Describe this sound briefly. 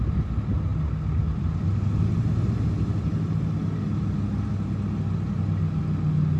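Pickup truck engine running at low speed, a steady low rumble, as the truck creeps through floodwater.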